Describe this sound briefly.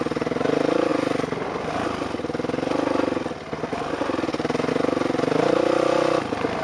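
Dirt bike engine running hard as it is ridden over a dirt track, its revs rising and falling with the throttle.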